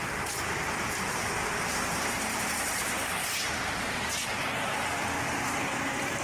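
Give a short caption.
Truck running on the road, a steady mix of engine and road noise.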